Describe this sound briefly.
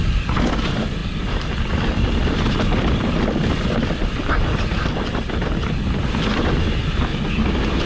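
Mountain bike descending a rough, technical trail: a steady rush of noise with constant rattling and knocks from the tyres and frame going over rocks and roots.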